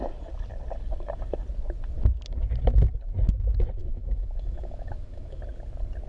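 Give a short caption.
Muffled sound of a camera underwater: water sloshing and gurgling around it, with irregular low thumps.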